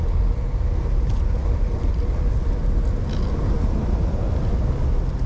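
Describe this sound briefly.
Wind buffeting the action camera's microphone, mixed with road and traffic noise while riding a bicycle. A faint steady hum runs underneath, with a few brief clicks.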